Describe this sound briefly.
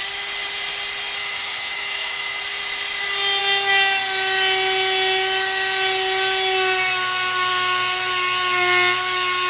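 Dremel rotary tool with a diamond cutting wheel running at high speed, a steady whine, as it cuts through a small reinforcing-sleeve tube. Its pitch sags slightly now and then as the wheel bites.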